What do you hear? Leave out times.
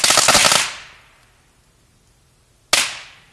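Black Cat firecrackers going off in a fire pit.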